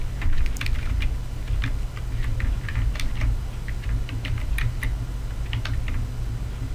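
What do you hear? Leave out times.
Computer keyboard being typed on in scattered, irregular keystrokes, with a steady low hum underneath.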